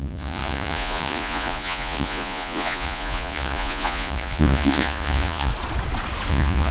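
Wind buffeting the microphone in gusts over a steady rushing hiss; the rumble eases after the start and picks up again about four and a half seconds in and near the end.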